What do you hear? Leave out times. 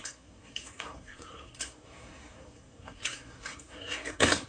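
Eating sounds: chewing.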